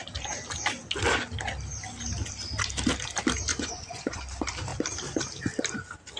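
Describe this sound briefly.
Dalmatian mother licking and chewing at a newborn puppy, a rapid run of wet smacking and clicking sounds as she tears away the birth sac and cleans it.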